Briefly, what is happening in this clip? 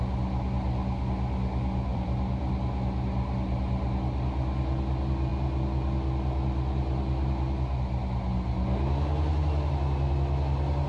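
Small boat's motor running steadily under way.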